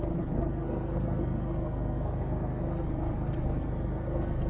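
Gas-powered golf cart's engine running at a steady speed while the cart drives along a paved path, heard from on board.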